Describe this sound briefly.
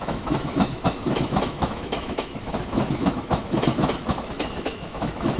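Electric train passing close at speed.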